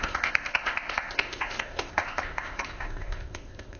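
Small audience applauding, many separate hand claps that thin out and fade away near the end.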